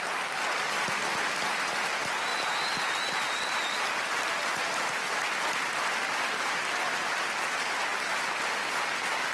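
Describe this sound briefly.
Large theatre audience giving a long standing ovation: dense, steady clapping that holds at an even level throughout.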